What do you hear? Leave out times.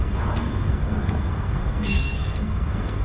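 Steady low traffic rumble.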